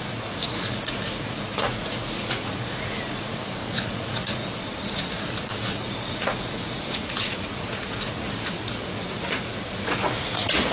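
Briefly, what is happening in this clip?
A few faint clicks of cards being handled.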